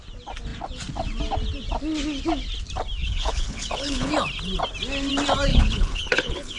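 Chickens clucking in short, irregular calls, over a steady layer of high chirping.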